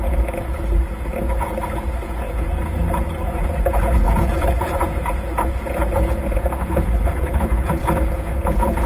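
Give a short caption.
Nacra F18 sailing catamaran under way at speed: a steady rush of water along the hulls and spray at the bows, with low wind rumble on the microphone.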